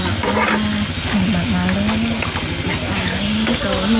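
Food frying and sizzling in a pan while being stirred, with two sharp clicks near the start. A low voice is heard faintly underneath.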